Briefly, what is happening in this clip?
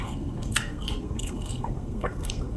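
A man biting into and chewing a crunchy Doritos Locos taco shell, with many short crisp crunches scattered throughout over a steady low background hum.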